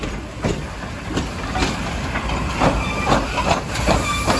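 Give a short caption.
Soviet L-class 2-10-0 steam locomotive L-3535 rolling slowly past at close range.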